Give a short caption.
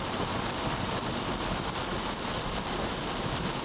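Heavy rain beating on a moving car's windshield and roof, heard from inside the car, with a steady hiss of tyres on the wet road.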